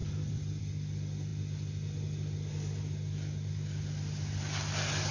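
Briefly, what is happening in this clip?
Vermicelli boiling hard in a steel saucepan of water on a gas stove: a steady low rumble of the rolling boil and burner.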